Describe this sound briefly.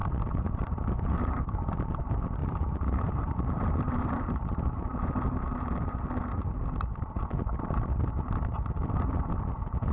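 Fat-tyre e-bike riding a dirt trail: wind buffeting the camera microphone over tyre rumble, with a steady whine from the bike.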